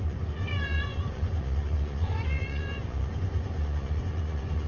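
A house cat meowing twice, short high-pitched calls about half a second in and about two and a half seconds in. The cat wants to go outside. A steady low hum runs underneath.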